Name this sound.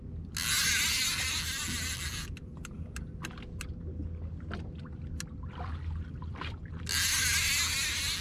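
boat motor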